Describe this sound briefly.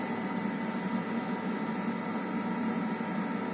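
KIPI pellet burner in its extinguishing phase: the combustion fan blows at about a third of its speed, and the internal auger and circulation pump run with it, making a steady machine hum with a faint whine.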